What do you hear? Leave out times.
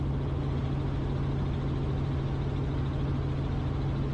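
Robinson R44 helicopter in steady cruise flight, heard inside the cabin: a constant drone of engine and rotor with a strong low hum over an even rushing noise, unchanging throughout.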